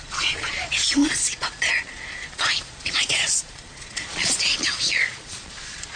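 Hushed whispering voices in short breathy phrases, with no full voice.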